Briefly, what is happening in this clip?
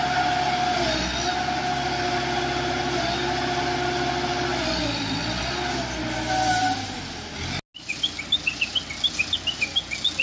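Heavy diesel engines of a crane and a truck stuck in soft earth run and rev, their pitch rising and falling as they work to free the truck.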